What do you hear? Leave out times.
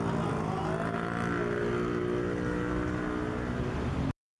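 A motor vehicle's engine running at a steady pitch.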